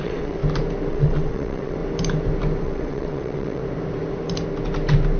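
A few faint, scattered clicks of computer keys and a mouse: a quick pair about two seconds in and another pair near the end, over a faint steady hum.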